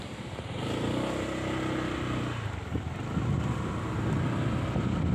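Honda motor scooter's engine picking up as it pulls away from a standstill and gathers speed. Irregular low rumbling, growing louder from about three seconds in, as the scooter moves off.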